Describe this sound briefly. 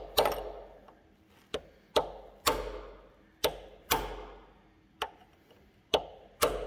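About ten hammer blows on a brass drift held against the Woodruff key in the crankshaft nose of a 1936 Caterpillar RD-4 engine, knocking the key loose; the strikes come singly and in quick pairs, each ringing briefly.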